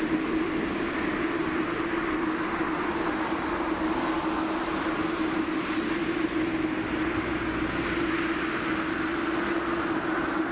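Jet airliner's engines roaring at takeoff thrust as it climbs away, a steady rushing roar with a constant hum underneath.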